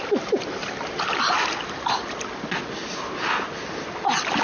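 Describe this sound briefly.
Water sloshing and splashing in uneven swells as a person wades through a pond and moves their arms through the water.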